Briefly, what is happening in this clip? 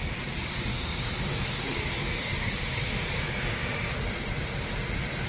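Steady machine hiss and hum from a CNC plasma cutting table.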